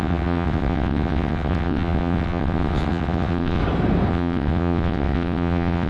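Eastern Maine Railway freight train, led by a GP38-3 diesel locomotive, running on the rails: a steady, even noise with a couple of faint clicks about two and a half seconds in.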